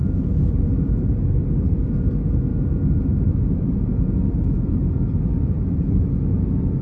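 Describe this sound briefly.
Cabin noise inside an Airbus A319 airliner in flight, heard from a window seat over the wing. Engines and rushing air make a steady deep roar, with faint humming tones that slowly drift in pitch.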